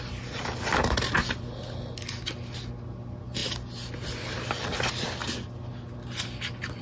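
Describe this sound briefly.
Pages of a large paperback coloring book being turned by hand one after another.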